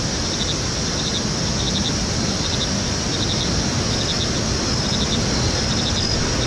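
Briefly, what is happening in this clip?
Night crickets chirping: a steady high trill.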